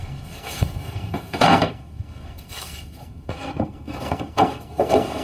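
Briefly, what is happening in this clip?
Plywood box and thin fibreboard panels handled on a wooden workbench: scattered knocks of wood against wood, between stretches of boards rubbing and sliding against each other. A few of the knocks are much sharper and louder than the rest.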